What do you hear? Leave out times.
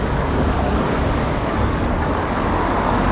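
City street traffic: cars and other motor vehicles driving past over a cobbled road, their tyres and engines making a continuous rumble.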